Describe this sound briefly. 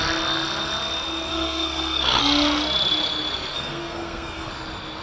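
Kasama Dune 600 radio-controlled model helicopter flying overhead, its rotors and drive giving a steady high whine over a lower buzz.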